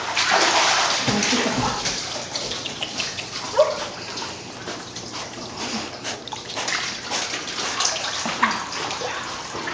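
Water splashing and sloshing as a dog swims and paddles in a pool, with one sharper splash about three seconds in.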